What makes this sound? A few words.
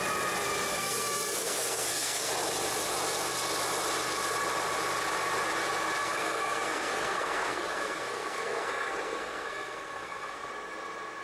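freight train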